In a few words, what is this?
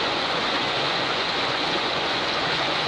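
river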